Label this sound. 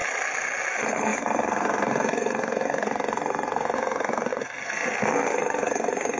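jackhammer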